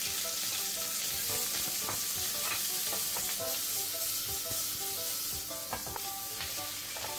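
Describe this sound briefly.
Stir-frying in a nonstick wok: garlic sizzling in oil with the slotted spatula scraping and tapping the pan.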